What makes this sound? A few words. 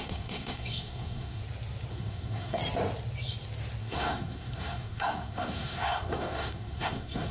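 spatula stirring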